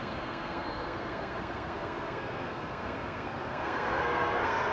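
DB Class 103 electric locomotive standing at the platform, giving a steady hum and whir. The sound grows louder about four seconds in.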